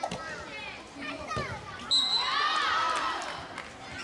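A group of children shouting and cheering during an outdoor ball game, with scattered calls at first. About halfway through, right after a short high steady tone, many voices rise together in a loud burst that lasts about a second and a half.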